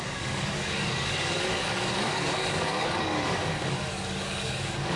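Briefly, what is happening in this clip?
Demolition derby cars' engines revving, several at once, their pitch gliding up and down.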